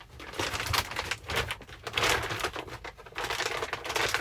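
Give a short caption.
Plastic packaging crinkling and rustling in irregular bursts as it is handled and packed.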